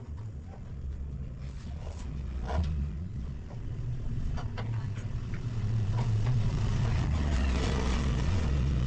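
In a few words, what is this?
auto-rickshaw engine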